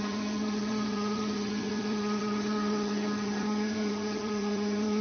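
Steady hum of a ground support cart running, several fixed pitches held without change, supplying power to a jacked-up F-4 Phantom for a flight-control operating demonstration.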